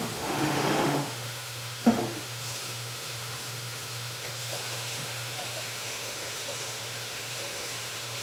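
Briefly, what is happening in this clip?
Raw chicken breast pieces sizzling steadily in hot oil in a frying pan.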